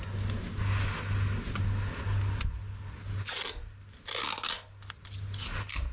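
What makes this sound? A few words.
duct tape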